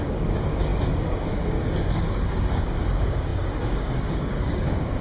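New York City subway train running over the rails, heard from inside the car: a steady low noise of wheels on track.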